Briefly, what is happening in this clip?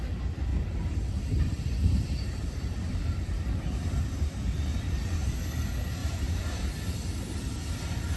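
CSX freight train's tank cars and covered hoppers rolling past: a steady rumble of steel wheels on rail.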